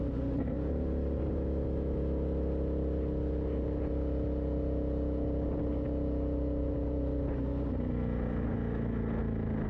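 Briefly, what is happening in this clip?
Indian FTR1200's V-twin engine running under way on the road, its pitch stepping up and down a few times with gear changes and throttle.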